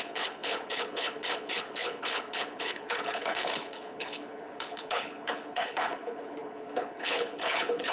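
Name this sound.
ratchet wrench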